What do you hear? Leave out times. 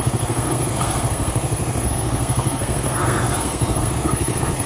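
Honda CRF single-cylinder four-stroke dirt bike engine idling low and steady.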